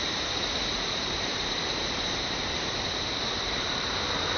Mountain road, traffic sound, sound of cicadas, wind
Zoom H2N MS+ XY